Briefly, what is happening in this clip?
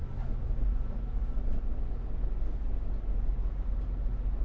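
Cabin noise inside a moving Scania K360iB coach: a steady low rumble of engine and road, with scattered light clicks and rattles.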